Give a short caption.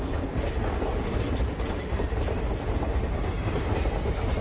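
Coaches of an Indian express passenger train passing close at speed: a continuous rumble of wheels on rail with rhythmic clatter over the rail joints.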